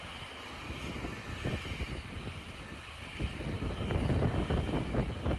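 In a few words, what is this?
train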